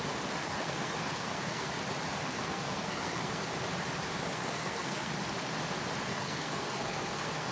種瓜坑溪, 埔里鎮 Nantou County - the river
Sound of water
Zoom H2n MS+XY
Puli Township, Nantou County, Taiwan, June 2016